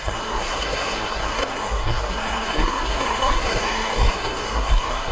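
Steady wash of seawater moving and splashing around the fisherman, with an uneven low rumble on the microphone.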